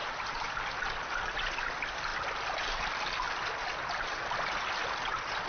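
Rain pouring down onto a flooded floor: a steady hiss of falling water with many small splashes and drips scattered through it.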